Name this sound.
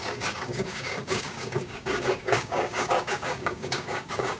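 scissors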